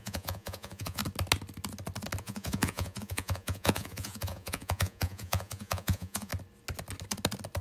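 Typing on a Huawei MateBook X Pro laptop's built-in keyboard: a rapid, continuous run of key clicks.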